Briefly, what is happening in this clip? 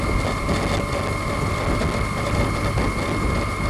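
Steady running noise of a moving vehicle: engine, tyres and wind holding an even level, with a steady high whine over it.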